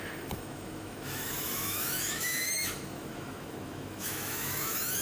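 ClicBot modular robot's joint servo motors whirring as its gripper arm moves, twice, each a whine rising in pitch over about a second and a half. One short click comes just after the start.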